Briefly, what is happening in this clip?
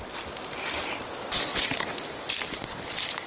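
Footsteps through dry fallen leaves: an uneven series of rustles and crackles as someone walks.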